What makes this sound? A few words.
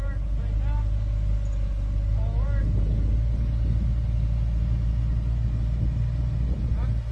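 buggy engine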